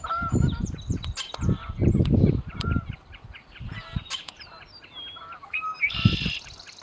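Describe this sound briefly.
Canada geese honking again and again over a chorus of frogs calling from a marsh pool.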